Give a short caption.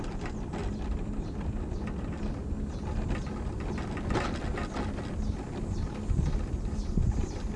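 Battery-powered mobility scooter driving over cracked asphalt: a steady motor hum under a run of clicking and rattling from the scooter's frame and parts over the bumps.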